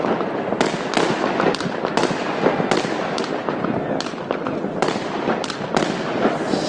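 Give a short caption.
Fireworks going off in numbers.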